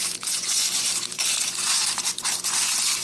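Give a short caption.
Pink anti-static bubble wrap crinkling and crackling as it is handled and pulled out of a small cardboard box.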